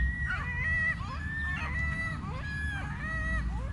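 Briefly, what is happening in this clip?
A flock of gulls calling.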